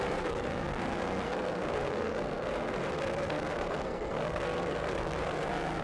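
Rental go-kart motor running at speed, heard loud from on board the kart, its pitch rising and falling a little with the throttle through the corners.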